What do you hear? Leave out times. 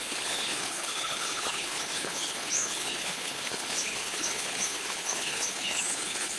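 Steady patter of rain on forest foliage, with scattered sharper drips.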